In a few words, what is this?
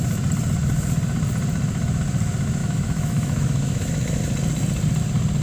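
vehicle engine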